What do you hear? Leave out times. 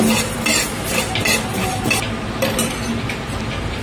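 A steel spoon stirring coriander seeds dry-roasting in a pan: irregular scraping clicks of spoon and seeds against the pan.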